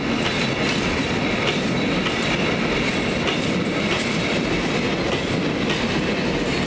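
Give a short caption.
Loaded freight wagons rolling past at close range, steel wheels running over the rails with a steady roar and a constant clickety-clack over the rail joints. The train is running to scour rust off the rails of a track.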